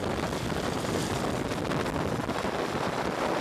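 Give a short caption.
Steady rush of wind over the microphone of a camera moving at speed, mixed with road noise from the chase car rolling along the asphalt.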